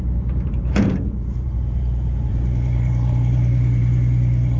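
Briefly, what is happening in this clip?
Diesel engine running steadily at idle.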